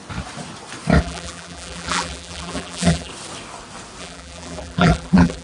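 Pig giving a few short, soft grunts, spaced about a second apart.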